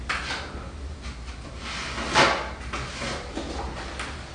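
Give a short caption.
A 6-inch taping knife scraping along fabric reinforcing tape bedded in wet Laticrete Hydro Ban liquid waterproofing membrane, squeezing the membrane out in several separate strokes.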